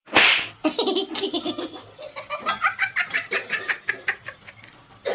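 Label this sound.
laughter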